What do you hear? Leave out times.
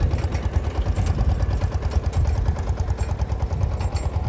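Sanedo mini tractor's single-cylinder engine running with a rapid, even firing beat.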